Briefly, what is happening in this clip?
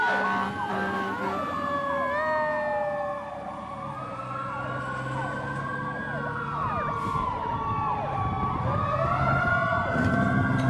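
Fire engine pulling out on an emergency call.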